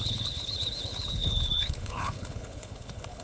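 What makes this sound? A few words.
whistle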